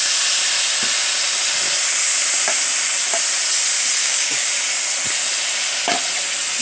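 Raw meat chunks frying in hot oil in a steel wok, a steady sizzle, as a metal spoon pushes them in and stirs. A few sharp clinks of the spoon against the pan, the loudest near the end.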